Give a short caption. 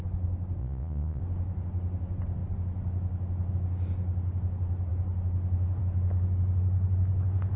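Railroad crossing warning bell ringing in quick repeated strokes over a steady low diesel rumble from an approaching freight train's locomotives.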